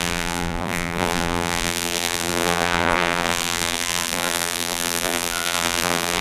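Rustling and scraping of large sheets of material being dragged, folded and bundled across a hard floor, with footsteps. It grows louder partway through and is loudest for a couple of seconds before the end.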